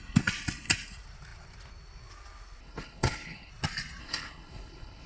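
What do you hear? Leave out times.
Long-handled hoes chopping into and scraping damp earth.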